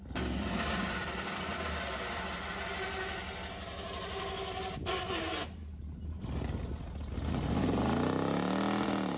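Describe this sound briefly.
Chevrolet squarebody pickup's engine running and revving: the revs rise and fall several times, with abrupt cuts between takes.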